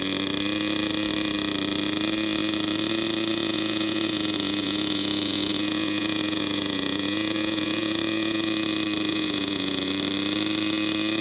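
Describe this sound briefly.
Kyosho GX12 nitro glow engine of a 1/10 RC car running just after being started.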